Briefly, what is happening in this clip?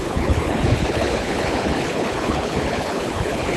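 Shallow river running over stones, a steady rushing wash, with some wind buffeting the microphone.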